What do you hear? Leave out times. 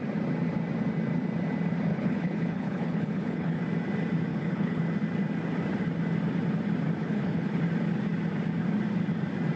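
Helicopter in flight, heard from on board: a steady drone of rotor and engine with a faint, thin high whine over it.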